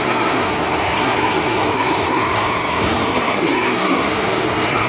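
Hamidi paddy thresher running steadily as paddy bundles are fed in: the spinning threshing drum and blower fan make a continuous, even mechanical noise.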